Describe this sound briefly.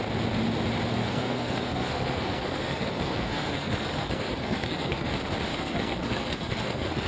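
Race car at speed on a circuit, heard through a camera mounted outside on its bonnet: heavy wind buffeting on the microphone and road roar largely cover the engine.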